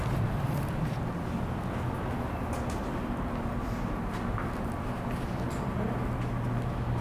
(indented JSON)
{
  "date": "2018-06-29 08:11:00",
  "description": "ekalos also has need of the notary public stamp of approval, so chinqi listens and records as we TCB. \"lets do some notarizing...\" some loud laughter and conversations from mr. vaughn's coworkers... the trip was a wild success!",
  "latitude": "35.69",
  "longitude": "-105.94",
  "altitude": "2127",
  "timezone": "America/Denver"
}